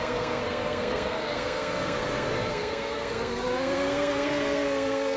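A 250-size racing quadcopter's motors and propellers whining in flight, a loud steady buzz whose pitch wavers up and down with the throttle.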